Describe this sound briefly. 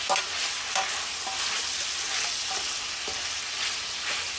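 Pork and smoked sausage sizzling as they brown in hot oil in a pot, stirred with a utensil that knocks against the pot now and then.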